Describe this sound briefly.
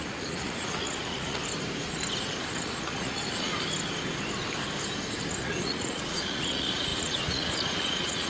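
Steady open-air ambience: an even background hiss with a thin, high, steady whine and faint, regularly repeating high chirps, typical of insects in grass.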